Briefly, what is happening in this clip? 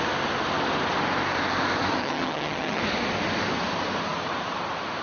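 Road traffic passing close by on wet asphalt.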